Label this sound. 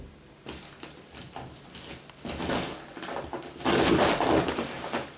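bag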